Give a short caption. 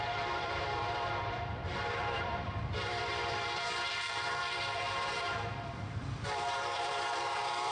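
CSX freight train's diesel locomotive horn sounding a series of long and short blasts as the train approaches and the locomotives pass, over a low engine rumble.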